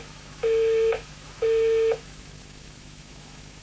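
Telephone busy tone after the call ends: three steady beeps, each about half a second long, repeating once a second, the last stopping about two seconds in.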